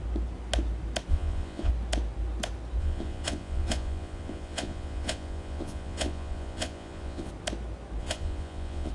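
A computer mouse clicking repeatedly: about fifteen faint, sharp clicks at irregular intervals.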